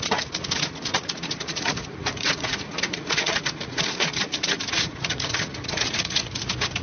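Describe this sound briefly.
Hailstones pelting down on a car and the paving around it, heard from inside the car: a dense, steady rattle of countless small hits.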